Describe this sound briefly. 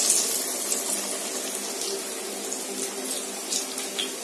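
Masala vadai (chana dal fritters) deep-frying in hot oil.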